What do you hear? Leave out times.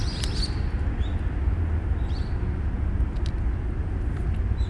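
Outdoor background: a steady low rumble like distant traffic, with faint high chirps and ticks now and then.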